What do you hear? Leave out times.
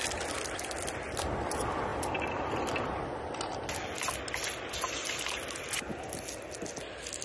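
Close-up food-preparation sounds: a knife scraping and clicking against a halved pomegranate and a wooden board as the seeds come loose, and a spoon scraping a creamy mixture out of a wooden bowl, with many short clicks throughout.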